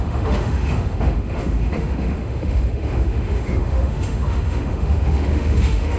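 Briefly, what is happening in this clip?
Freight train's open-top hopper cars rolling past at close range: a steady low rumble of steel wheels on rail, with brief wheel squeals now and then.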